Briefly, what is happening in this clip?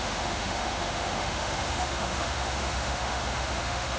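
Fiat 640 tractor's four-cylinder diesel engine running steadily under load, driving a wheat thresher through its PTO shaft, together with the thresher running. A low engine rumble sits under a steady rushing noise from the machine, unchanged throughout.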